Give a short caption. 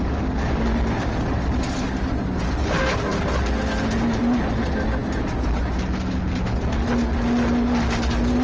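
Peugeot 306 RWD rally car driven hard on a gravel stage, heard from inside the cabin: the engine is held at high revs for long stretches, with short dips where the driver changes gear or lifts.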